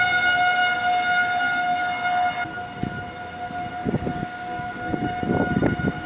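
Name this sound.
warning siren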